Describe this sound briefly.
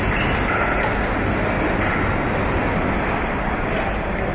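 Steady machinery noise of a car assembly line, an even hum and hiss.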